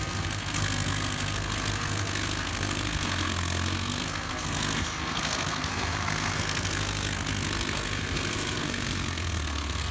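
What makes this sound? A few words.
crawler tractor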